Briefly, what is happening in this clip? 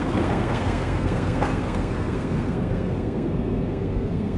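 Steady wind noise on the microphone over open harbour water, with a faint steady hum underneath.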